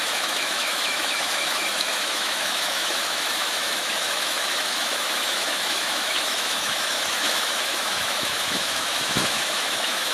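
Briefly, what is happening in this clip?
Shallow rocky creek flowing right past the microphone at water level: a steady rushing, babbling stream.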